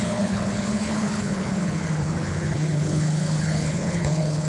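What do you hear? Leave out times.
A pack of front-wheel-drive four-cylinder dirt-track race cars running together, many engines at once, steady and loud.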